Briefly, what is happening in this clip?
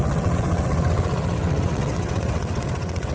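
Portable rice thresher running steadily under load, its small engine driving the threshing drum through a long belt: a constant low engine hum under the rushing noise of rice straw being threshed and blown out.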